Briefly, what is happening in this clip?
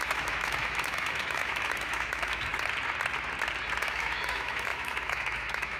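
Spectators applauding after a table tennis point, the clapping slowly dying away.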